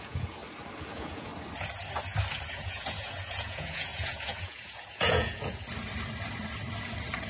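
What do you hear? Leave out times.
A run of outdoor cooking sounds.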